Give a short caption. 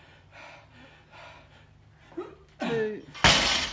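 A man panting fast and hard while holding a loaded barbell at his shoulders, a short grunt.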